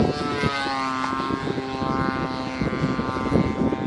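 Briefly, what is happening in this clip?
Seagull Models Lazer 200 RC plane's engine and propeller running in flight, its pitch rising and falling through the manoeuvres. The engine mount is vibrating loose, leaving the spinner hanging low.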